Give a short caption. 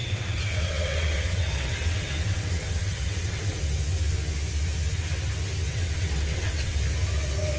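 A horror film's soundtrack: a low, steady rumbling drone.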